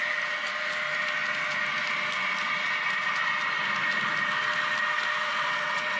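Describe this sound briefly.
HO-scale model express train with Rheingold coaches running along the track: a steady motor whine with the rolling of the wheels and faint light clicking.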